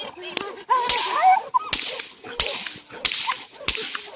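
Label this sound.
whip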